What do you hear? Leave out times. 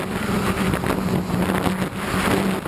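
Electric motors and propellers of a DJI F550 hexacopter running in flight, heard from a camera on its frame: a steady hum whose pitch wavers slightly, under a rush of wind on the microphone.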